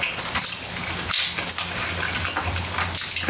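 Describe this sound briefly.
Close-miked eating sounds: wet chewing, smacking and crackling clicks as mouthfuls of sisig and rice, eaten by hand, are chewed.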